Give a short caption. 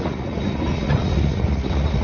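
A train rolling along the track, heard from aboard a caboose: a steady rumble with irregular clatter from the wheels on the rails, and a faint steady high whine.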